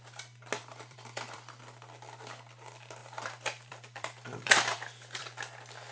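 Small white cardboard accessory box being opened by hand: light clicks and rustling of card and packaging, with one louder scrape a little before the end.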